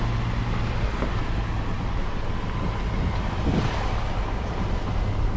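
Toyota FJ Cruiser's 4.0-litre V6 engine running steadily as it drives a dirt four-wheel-drive track, with tyre noise.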